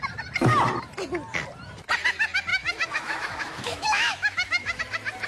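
A person laughing in a rapid string of high-pitched ha-ha pulses, starting about one and a half seconds in and breaking off suddenly near the end.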